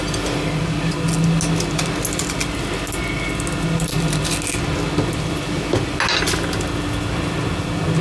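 A metal teaspoon scraping the fibrous choke out of a raw artichoke heart over a wooden cutting board: a run of small scratchy clicks, with a louder knock about two-thirds of the way through.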